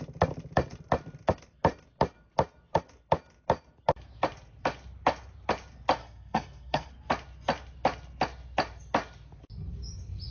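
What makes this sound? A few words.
cleaver chopping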